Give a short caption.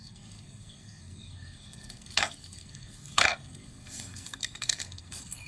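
Scattered light clicks and taps of a plastic toy ambulance being handled and moved along a toy road.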